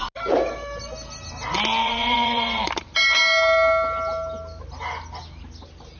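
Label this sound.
rooster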